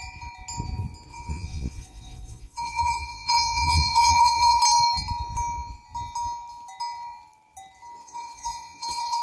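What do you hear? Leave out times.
Bells on a grazing goat herd ringing on and off, a steady clinking that swells and fades as the animals move, with irregular low rumbling underneath.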